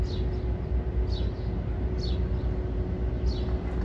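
A bird repeating a short, high, falling call about once a second, over a low steady rumble with a faint hum.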